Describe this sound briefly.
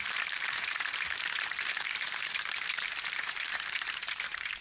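Audience applauding.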